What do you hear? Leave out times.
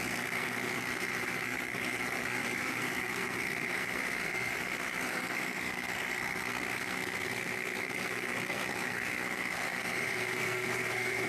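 Diesel injection pump test bench running, its motor turning an Isuzu 4HG1 four-cylinder inline injection pump during calibration: a steady mechanical hum and whine.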